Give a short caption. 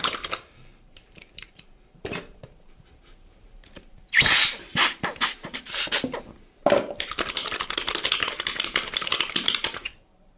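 Water from a bathroom tap running into a sink and splashing over hands being washed. It comes in several stretches with short quiet gaps.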